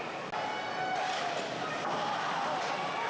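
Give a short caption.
Ice hockey game in play in an indoor rink: repeated thuds and knocks of the puck, sticks and players against the boards, with spectators' voices calling out.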